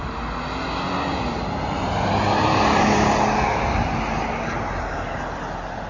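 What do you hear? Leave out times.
A 2009 Toyota Tacoma pickup drives past.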